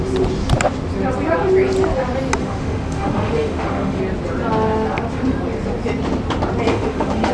Boone, NC, USA - Edwin Duncan Classroom 200
Teacher and Students talking before Social Work class.